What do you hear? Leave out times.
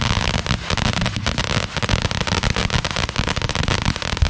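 Fireworks crackling: a dense, continuous run of rapid pops and crackles.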